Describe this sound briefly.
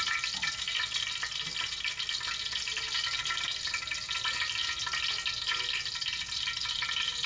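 Steady hissing and bubbling of a large stainless stockpot of chicken broth boiling on a gas burner.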